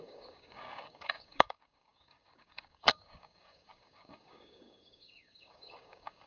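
Two sharp clicks about a second and a half apart, the first the loudest, over faint scattered rustling and a faint steady high-pitched hum.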